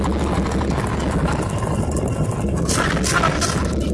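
Loud, bass-heavy hip-hop beat playing through a concert PA, muddy and overloaded on a phone microphone, with a few sharp hits about three seconds in.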